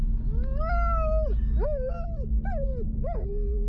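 German Shepherd whining in the car: one long high whine that rises and falls, four shorter whines, then a long, steady, lower whine near the end. Beneath it runs the steady low hum of the car.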